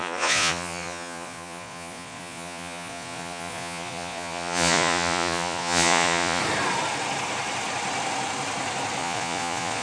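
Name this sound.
car engine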